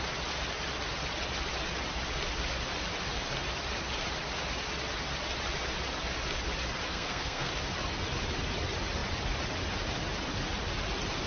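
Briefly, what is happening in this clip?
Heavy rain falling steadily: a dense, even hiss with a low rumble underneath.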